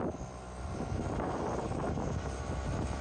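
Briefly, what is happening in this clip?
Ride noise from a moving vehicle: a steady low engine drone under rushing wind that buffets the microphone.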